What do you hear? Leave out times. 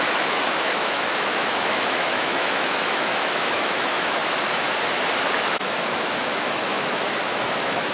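Steady rush of the Rhine Falls and its rapids, churning water with no break.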